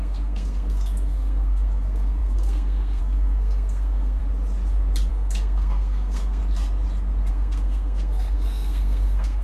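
A person eating close to the microphone: chewing and wet mouth sounds with scattered small clicks and crunches, over a steady loud low hum.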